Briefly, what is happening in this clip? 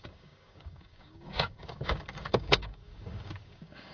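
Irregular knocks and clicks over a low rumble.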